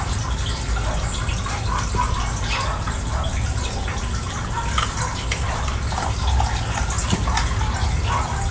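Steady background hiss and low rumble, dotted with faint scattered ticks and drip-like clicks.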